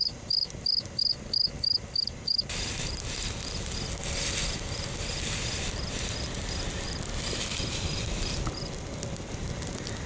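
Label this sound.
cricket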